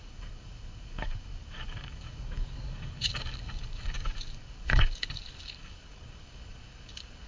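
Hands unhooking a small grouper with fishing pliers: small clicks and rattles over a low rumble of wind and shallow water. A single sharp slap comes about four and a half seconds in, and the sound cuts out just before the end.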